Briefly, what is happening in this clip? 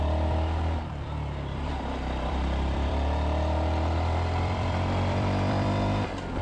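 Honda Monkey 125's single-cylinder four-stroke engine pulling under way, its pitch rising in long glides as it accelerates.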